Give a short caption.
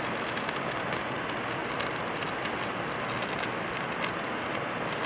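Handheld fireworks fizzing and crackling steadily, with a glass fūrin wind chime ringing briefly a few times.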